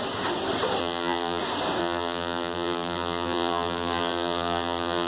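Steady rushing of running water, an even hiss that does not let up.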